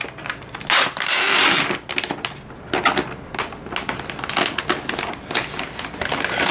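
Thin protective plastic wrap being peeled off a new MacBook Air, crinkling and crackling in short bursts, with the loudest long rustle about a second in.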